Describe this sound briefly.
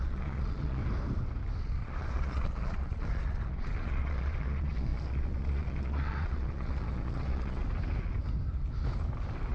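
Enduro mountain bike ridden fast down a dirt trail: a steady rumble of wind on the microphone and tyres rolling over dirt, with occasional knocks from the bike over rough ground.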